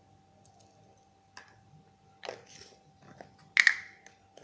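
A few light clicks and knocks of kitchen utensils and spice containers being handled while spices are added to the curry pot. The loudest is a short knock with a brief ring about four seconds in, over a faint steady hum.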